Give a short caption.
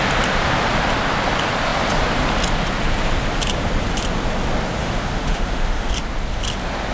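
Ocean surf breaking and washing up the shore in long surges.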